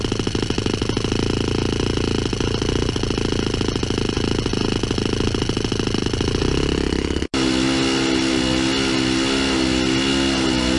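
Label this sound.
model engine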